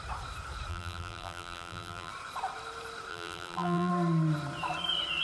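Jungle ambience of dinosaur and animal calls: a low creature call that falls in pitch, loudest about three and a half seconds in, over a steady high drone, with a higher call near the end.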